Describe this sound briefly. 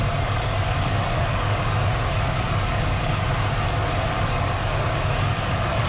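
Steady rushing airflow in a DG-800 glider's cockpit, heaviest in the low end. Over it.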